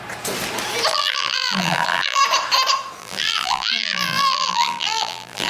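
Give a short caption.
Baby laughing in a fit.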